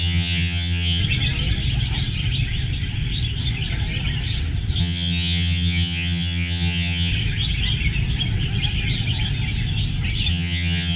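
Many caged red-whiskered bulbuls singing and calling at once, a dense, unbroken chatter of overlapping songs over a steady low rumble.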